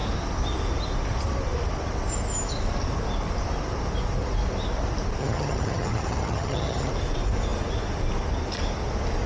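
Outdoor garden ambience: short, high bird chirps repeat over a steady low rumble, with a few faint clicks near the end.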